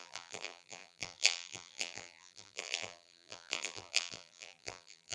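Football being juggled: an irregular run of sharp taps, about three or four a second, as the ball strikes the foot and knee.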